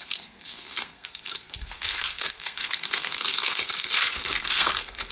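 Foil wrapper of a 2020 Prizm football card pack crinkling and tearing as it is pulled open by hand: a run of dense crackles, loudest about four to five seconds in.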